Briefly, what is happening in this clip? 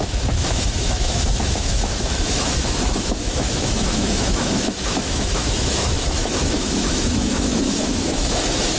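Steam-hauled train behind BR Standard Class 7 Pacific 70013 running at speed: wheels clicking over the rail joints under a steady rush of noise.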